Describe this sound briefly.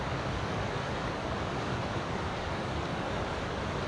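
Steady rushing of a fast-flowing river over a rocky bed, with wind buffeting the microphone.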